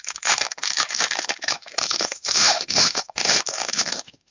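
Wrapper of a trading-card pack being torn open and crinkled by hand, a run of crackling rustles that stops near the end.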